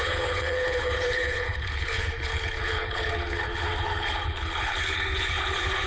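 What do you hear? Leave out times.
Dark ambient sound-design drone: a fast, even low throb, like an idling motor, under several sustained tones.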